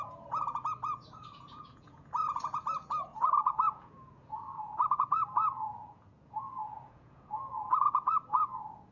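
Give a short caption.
Zebra dove (perkutut) singing.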